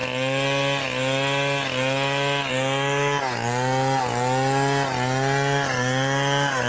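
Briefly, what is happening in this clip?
Gasoline chainsaw ripping a hardwood log lengthwise into planks, engine held at high revs.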